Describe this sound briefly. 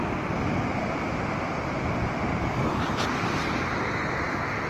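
Steady rush of a waterfall.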